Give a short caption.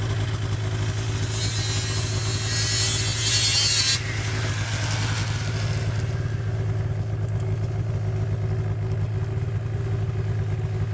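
Ski-Doo MXZ 800 two-stroke snowmobiles running: a steady low engine drone throughout.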